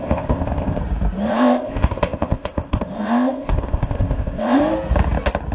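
BMW 340i F30's turbocharged 3.0-litre B58 inline-six, Stage 2 tuned with a crackle map, blipped four times in quick succession. Each rev rises briefly and then drops off into a rapid string of crackles and pops from the stock exhaust.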